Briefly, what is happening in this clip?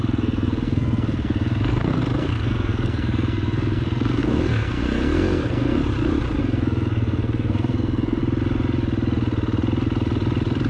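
Dirt bike engine running steadily while riding, with short rises and falls in engine pitch several times as the throttle is worked.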